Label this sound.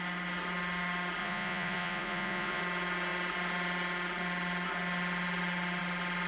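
hydraulic test machine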